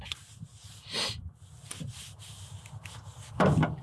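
Small knife cutting through a pheasant's skin and thigh meat around the dislocated hip joint: faint rubbing and slicing sounds with small clicks, and one brief swish about a second in.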